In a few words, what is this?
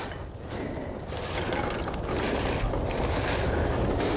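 footsteps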